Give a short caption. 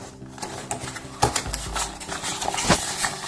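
Cardboard packaging and plastic artificial plants being handled: irregular rustling, scraping and sharp taps as the cardboard sleeve is tilted and opened around the small plastic pots.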